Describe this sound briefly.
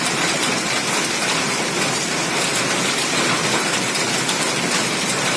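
Heavy rain mixed with hail, falling steadily as a dense hiss full of small pattering hits.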